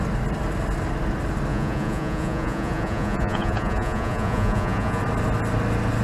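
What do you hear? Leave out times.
Citroen 2CV's air-cooled flat-twin engine running under way, heard from inside the cabin along with tyre and road noise.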